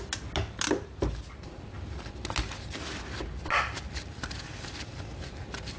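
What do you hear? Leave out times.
Ratchet with a 12 mm deep socket clicking as a distributor hold-down bolt is backed out: a few scattered clicks.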